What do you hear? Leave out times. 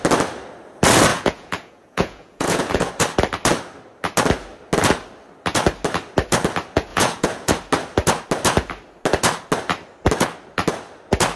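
Hallmark Celebration 100-shot firework cake firing.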